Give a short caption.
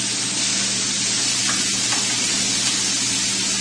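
Cut onions frying in hot oil in a pan while being stirred: a steady sizzling hiss with a few faint scattered ticks.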